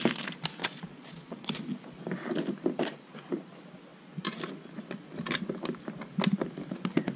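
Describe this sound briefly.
Plastic Lego bricks and plates being handled and snapped together.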